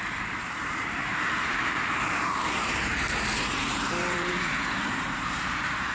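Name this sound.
passing engine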